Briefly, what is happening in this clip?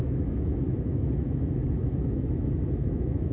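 Steady low rumble inside a jet airliner's cabin during descent: turbofan engine and airflow noise heard from a window seat beside the wing-mounted engine.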